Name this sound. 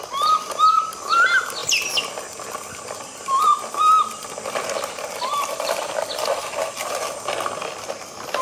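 animal chirps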